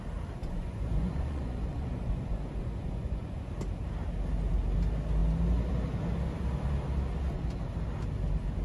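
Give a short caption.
Semi truck's diesel engine rumbling, heard from inside the cab while driving at low speed, its pitch rising and falling.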